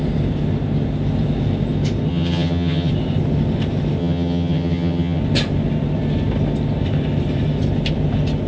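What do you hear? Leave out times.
Steady low rumble and hum inside the passenger cabin of a Trenitalia ETR 485 Pendolino train running at about 55 km/h, with scattered short sharp clicks and ticks.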